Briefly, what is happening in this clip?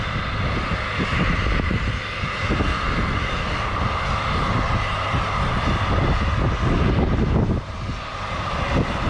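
Hydroelectric power station machinery running.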